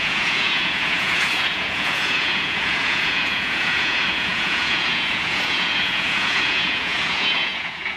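Grain hopper wagons of a freight train rolling past, with loud steel-wheel-on-rail noise. The last wagon clears about seven and a half seconds in and the noise falls away quickly.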